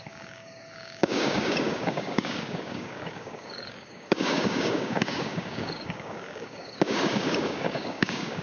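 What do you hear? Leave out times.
Magnus 'Chain Reaction' 12-shot, 500-gram firework cake firing.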